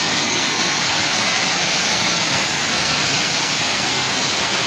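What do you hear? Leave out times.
Waterfall pouring and splashing over rocks, heard close up in the spray as a steady rush of falling water.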